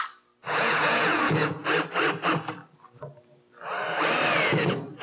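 Power drill run in short trigger bursts, its motor speeding up and slowing down, first drilling 1/8-inch pilot holes into a wooden header bow, then driving a screw through a metal header mount into it. There are two longer runs, about a second in and about four seconds in, each followed by a few quick blips.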